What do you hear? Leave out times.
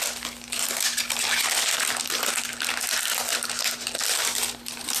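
Paper wrapping crinkling and rustling as it is unfolded by hand to take out a square camera filter.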